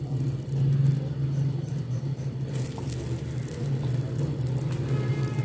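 A block of butter rubbed and scraped across a pan, crackling lightly as it melts and greases the surface, over a steady low hum.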